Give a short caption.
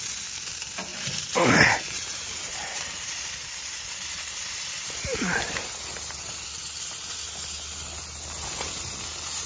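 Chicken pieces sizzling in a hinged wire grill basket held over a wood-burning stove top, a steady hiss of fat and juices cooking.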